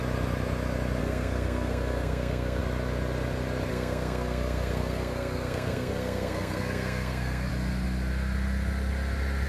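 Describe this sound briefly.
Riding lawn tractor's small engine running steadily as it is driven around.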